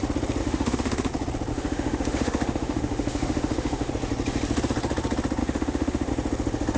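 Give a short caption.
Kawasaki KLR650's single-cylinder four-stroke engine running steadily as the motorcycle rides down a rough dirt trail, with occasional light clicks.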